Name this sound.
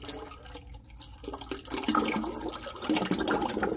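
oil pouring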